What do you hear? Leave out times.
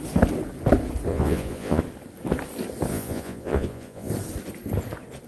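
Footsteps walking on a paved trail, with the faint voices of other people talking.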